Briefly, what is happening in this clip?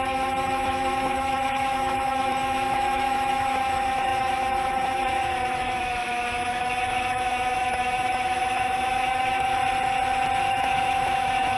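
Chimera 7 long-range FPV quadcopter's brushless motors and propellers whining steadily under climbing throttle.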